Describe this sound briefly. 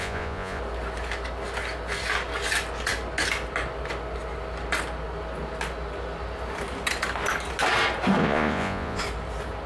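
Light metallic clicks, taps and rubbing from hand tools and a bicycle front derailleur gear cable as the cable is worked free and pulled out through the frame.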